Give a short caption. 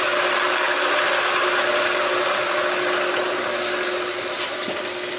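Treadmill DC motor belted to a 4x6 metal-cutting bandsaw, starting up suddenly and running at a slow speed.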